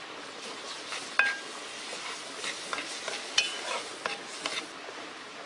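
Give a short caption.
A metal ladle stirring and scraping in an aluminium pot, tapping the pot with short ringing clinks as onions, tomato paste and tomatoes fry over a wood fire.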